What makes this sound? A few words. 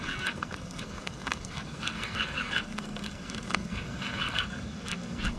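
fishing reel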